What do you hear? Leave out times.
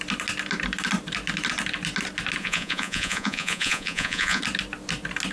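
Fast, continuous typing on an Akko SPR75 spring-mounted 75% mechanical keyboard fitted with Akko V3 Silver Pro linear switches and MDA-profile keycaps.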